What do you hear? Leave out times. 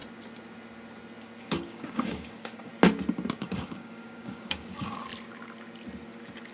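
Red water-cooling coolant dripping from an opened drain port into a glass bowl, with a few sharp clicks and knocks as the fitting and tubing are handled.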